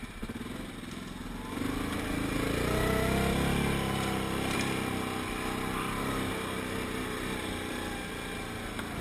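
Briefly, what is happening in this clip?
Yamaha Grizzly 700 ATV's single-cylinder four-stroke engine running under way on a trail, its pitch rising and falling as the throttle is opened and eased.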